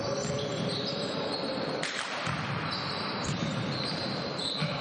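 Basketball being dribbled on a wooden court amid players' running footsteps, echoing in a large sports hall.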